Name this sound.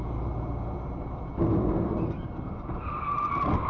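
tire skid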